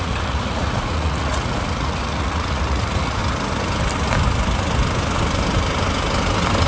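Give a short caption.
GAZ Valdai medium-duty truck driving past, its engine running with a steady low rumble.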